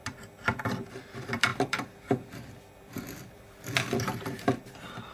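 Irregular clicks and knocks of a clear plastic dust shoe being worked loose from a CNC router's spindle by hand and set down on the MDF wasteboard, with a busier run of knocks a little past the middle.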